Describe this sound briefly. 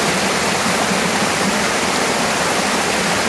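Mountain stream rushing white over a narrow bedrock chute, a steady, unbroken rush of water.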